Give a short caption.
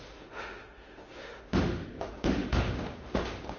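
Boxing gloves landing punches during sparring.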